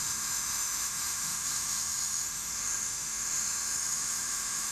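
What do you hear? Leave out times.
Cordless hair clipper running with a steady buzz as it cuts hair.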